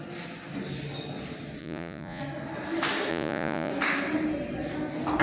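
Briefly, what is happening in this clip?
Table tennis ball clicking sharply off the paddles and table in a rally.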